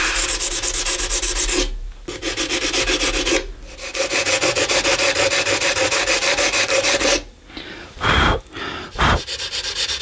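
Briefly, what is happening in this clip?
Clicks and light scraping on a carbon-fibre part.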